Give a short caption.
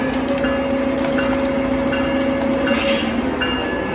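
O gauge model diesel locomotive running along three-rail track: a steady engine drone over the rumble of wheels and motor.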